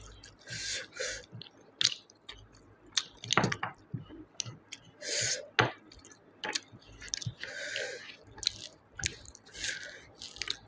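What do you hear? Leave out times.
A person chewing a mouthful of snail curry and rice, with many short wet smacks and clicks of the mouth.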